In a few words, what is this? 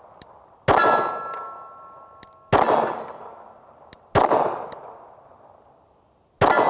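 pistol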